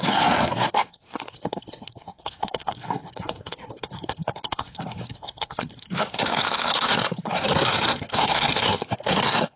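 Hand saw cutting through bamboo: a rasping stroke, then a run of sharp knocks and clicks from a knife chipping at the bamboo, then steady back-and-forth saw strokes about once a second.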